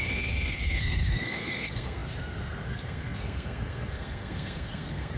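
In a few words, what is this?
wind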